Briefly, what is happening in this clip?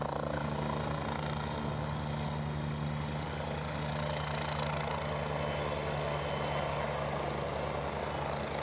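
Helicopter rotor and engine running loud and steady as it descends low and settles onto the ground, the rotor still turning after touchdown.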